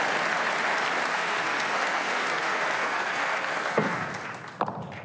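Snooker audience applauding a pot, dying away over the last second or so. Two sharp clicks come through as it fades.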